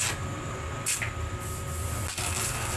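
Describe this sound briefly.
TIG welding arc on a motorcycle engine crankcase with aluminium alloy filler rod.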